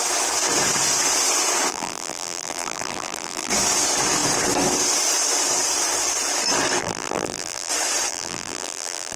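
Tomato puris deep-frying in hot oil with a steady sizzle, and a few light clicks of a wire skimmer against the pan, once about five seconds in and a few more around seven seconds.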